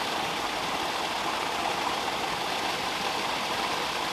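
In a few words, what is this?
flowing water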